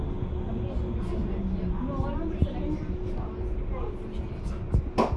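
Bombardier M5000 light-rail tram heard from the driver's cab: a steady low running rumble with a faint hum, muffled passenger voices in the background, and one sharp loud click about five seconds in.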